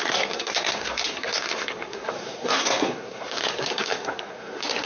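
Sealed plastic zip-top freezer bags crinkling in irregular bursts as they are handled and lowered into a sous vide water bath.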